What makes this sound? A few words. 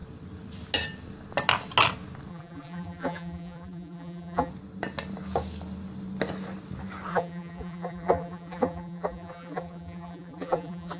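spatula and pan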